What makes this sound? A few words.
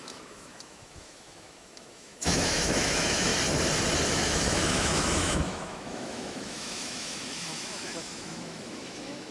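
propane burner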